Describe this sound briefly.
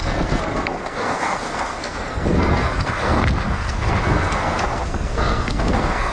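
Wind buffeting an action camera's microphone on a fast mountain-bike descent, over the rush of knobby tyres on a dirt singletrack and the rattle of the bike over bumps. The sound surges and dips with the speed.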